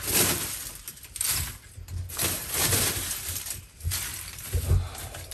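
Lumps of charcoal crunching and clinking as they are scooped by hand from a heap and dropped into a burning brick furnace. The sound comes in several short rustling bursts, with a few soft low thumps between them.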